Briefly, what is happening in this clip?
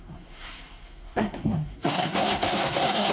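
Cordless drill driving large screws into a sofa bed's wooden frame. The motor runs in several bursts.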